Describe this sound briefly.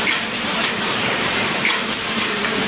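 Steady factory-floor machinery noise in an exhaust-pipe plant: a constant hiss over a low hum.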